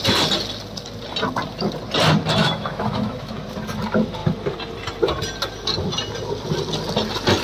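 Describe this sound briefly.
A JCB tracked excavator digging into a rocky slope.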